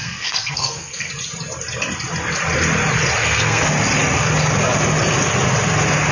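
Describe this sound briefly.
Roadside traffic noise: a steady rush of passing vehicles.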